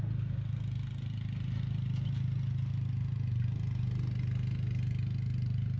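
A vehicle engine idling steadily just outside an ice fishing shelter, a low pulsing hum heard through the fabric walls.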